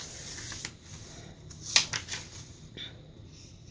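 Paper pages of a handmade mini journal rustling as they are handled and turned, with a sharper paper flick about two seconds in and a smaller one about a second later.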